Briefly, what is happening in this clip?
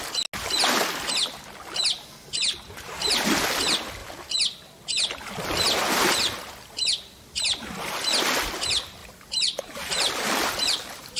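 Paddle strokes in the water from a paddle board.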